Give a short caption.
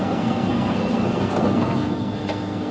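Metal lathe running with a steady hum, its cutting tool working into a spinning steel bar with a hissing cutting noise.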